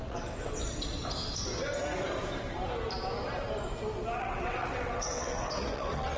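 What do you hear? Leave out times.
Basketball game on a hardwood gym floor: a ball bouncing in repeated thuds, with players' voices calling out indistinctly, heard in a large gym hall.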